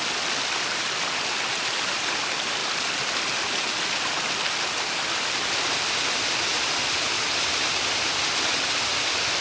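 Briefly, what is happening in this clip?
Mountain stream rushing steadily over rocks in small cascades.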